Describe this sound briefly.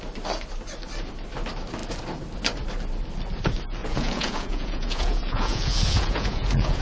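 Bats squeaking, among loud rustling and handling noise from someone moving about.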